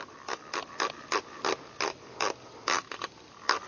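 Spinning reel being cranked to bring in a fish, clicking in an even rhythm of about three to four clicks a second over a faint steady whine. The reel is worn, and its gears seem to be slipping.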